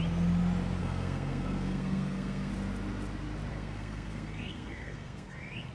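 A bird calling outdoors in short up-and-down chirps, once at the start and again about four and a half and five and a half seconds in, over a low hum that slowly fades away.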